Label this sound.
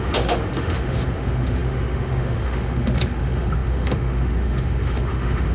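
light fixture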